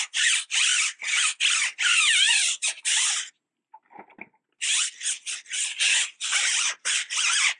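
Stiff-bristled tire brush scrubbing a wet, degreaser-coated rubber tire sidewall in quick back-and-forth strokes, about three a second, with a pause of about a second a little before the middle.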